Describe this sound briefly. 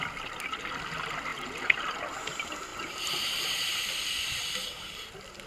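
Underwater ambience heard through a diving camera.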